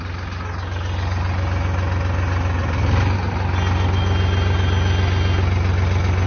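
Tractor engine running steadily from the driver's seat, growing louder about one and a half seconds in, with a short knock about halfway through.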